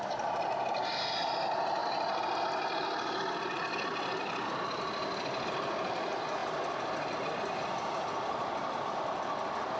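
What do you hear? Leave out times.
Radio-controlled model Mercedes truck with a flatbed trailer driving, giving a steady mechanical drone.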